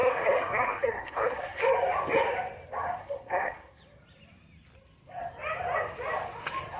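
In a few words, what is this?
dog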